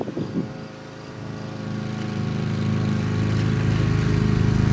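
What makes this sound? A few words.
lawn mower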